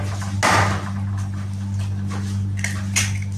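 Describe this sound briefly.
An egg being cracked open against a ceramic mixing bowl: a few sharp clicks and taps of eggshell.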